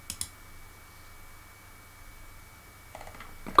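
Two quick, faint clicks at a computer, a split second apart just after the start, then near silence.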